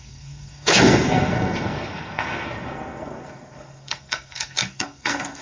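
Single rifle shot: a sharp crack about half a second in with a long rolling echo that fades over about two seconds. A faint knock about a second and a half later is the bullet striking the steel plate at 400 yards. Near the end comes a quick run of short, sharp clicks and clacks.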